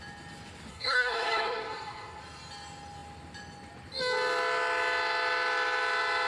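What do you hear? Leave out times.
Norfolk Southern EMD SD40-2 locomotive's multi-note air horn sounding for a grade crossing.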